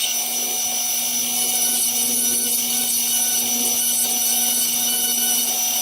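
Dremel rotary tool running steadily at high speed through its flex shaft, giving an unchanging whine, as a small carving bit grinds detail between the teeth of a small oak skull.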